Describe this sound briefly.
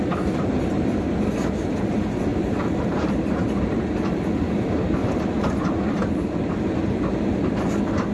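JCB 3DX backhoe loader's diesel engine running steadily under load while the backhoe digs, with scattered clicks and clanks of the bucket scraping soil and stones.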